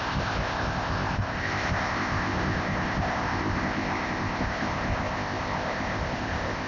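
Small surf breaking and washing up the sand, with wind rumbling on the microphone. A short bump about a second in.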